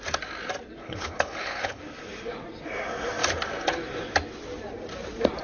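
A desk telephone being dialled: a run of irregular sharp clicks with mechanical whirring between them, as the dial is turned and spins back.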